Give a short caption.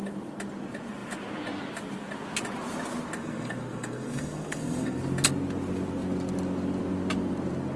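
Inside a 2001 Jeep Grand Cherokee on the road: tyre and road noise with scattered light clicks and rattles.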